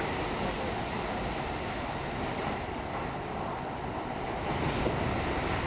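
Running noise of a JR East E233 series electric train heard from inside the car at speed: a steady rumble of wheels on rail. It gets louder about four and a half seconds in as the train passes back into a tunnel.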